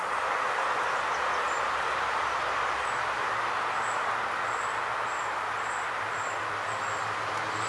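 Steady rushing noise of running river water, with faint short high chirps about twice a second from about three seconds in.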